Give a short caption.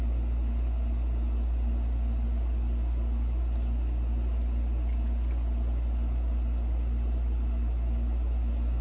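Steady low machine hum, even throughout, with a faint higher tone running with it and a few faint clicks.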